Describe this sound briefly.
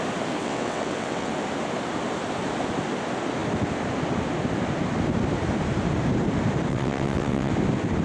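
Steady rushing noise of wind on the microphone mixed with surf, with no distinct hoofbeats standing out.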